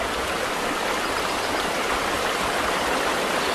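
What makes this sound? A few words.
outdoor ambience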